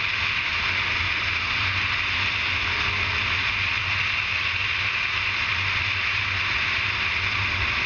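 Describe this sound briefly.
Kawasaki ZX-6R motorcycle at freeway speed: a steady rush of wind and road noise, with the inline-four engine running under it.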